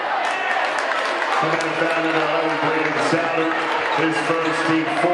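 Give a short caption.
Crowd chatter echoing in a gymnasium, with a basketball bouncing on the hardwood floor during free throws.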